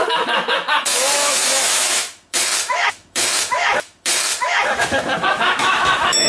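Tesla coil spark discharge, a loud steady hissing crackle with voices over it. It starts about half a second in and breaks off abruptly three times for a moment.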